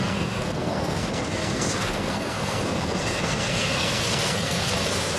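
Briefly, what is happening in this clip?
Double-stack intermodal freight train's well cars rolling past at close range: a steady, loud rumble and clatter of steel wheels on rail.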